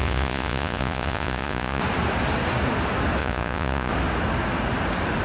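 Steady outdoor city background noise of distant traffic, with a low rumble that fades out about half a second in.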